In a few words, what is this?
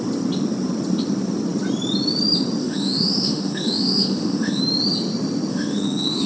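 bird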